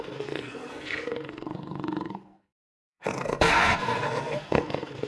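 A big cat's roar played on an outro: it dies away and stops a little under two and a half seconds in, and after a short silence the same roar starts again, loudest at its opening.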